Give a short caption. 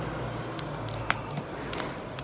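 Split kindling catching fire in a steel fire pit: crackling and snapping.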